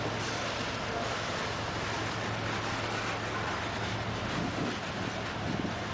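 Freight cars of a coal train rolling past close by: the steady noise of steel wheels running over the rails and the cars rattling, holding an even level throughout.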